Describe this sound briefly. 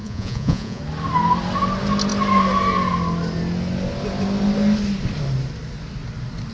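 A 200 hp SEAT Ibiza's engine, heard from inside the cabin, pulling hard, with the revs dropping and climbing again at gear changes.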